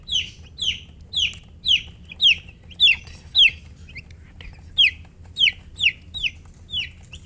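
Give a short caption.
Domestic chicks peeping.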